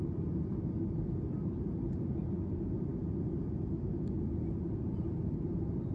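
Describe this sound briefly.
Steady low rumble of engine and air noise inside the cabin of a Boeing 737 MAX 9 in flight, from its CFM LEAP-1B turbofans and the airflow over the fuselage. It holds an even level and pitch throughout.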